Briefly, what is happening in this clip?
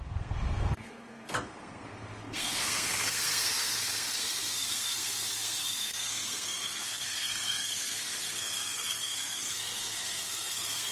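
Large wood lathe running while a turning tool cuts into spinning red incense wood: a steady hissing scrape with a thin whistle over a low motor hum.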